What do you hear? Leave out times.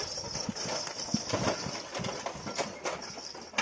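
Stone-laden bullock cart passing on a gravel track: the bullocks' hooves clopping and the cart clattering and crunching over the stones in irregular knocks, over a steady high-pitched hiss.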